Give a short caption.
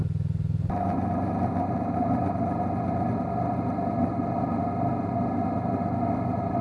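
Motorcycle engine running steadily at cruising speed, a low drone with road and wind noise.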